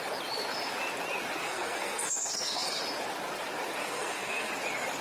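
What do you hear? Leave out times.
A steady rushing like a running stream, with birds chirping throughout.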